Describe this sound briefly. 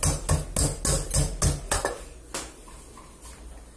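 Wooden pestle pounding in a mortar.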